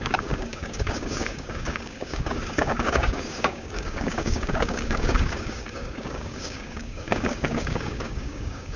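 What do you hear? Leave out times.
Mountain bike riding fast down a dirt downhill trail: continuous tyre and trail rumble with many sharp knocks and rattles as the bike hits bumps and roots.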